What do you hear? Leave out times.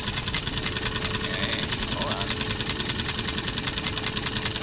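Small outboard motor on a skiff running steadily, a constant low drone.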